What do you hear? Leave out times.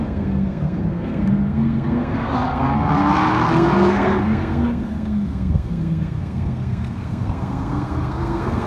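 A high-performance sports car engine accelerating hard, its pitch climbing again and again in short pulls.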